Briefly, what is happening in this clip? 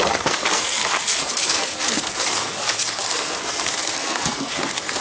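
Small waves lapping and splashing against a rocky riverbank, a steady, fairly loud watery wash with small irregular splashes.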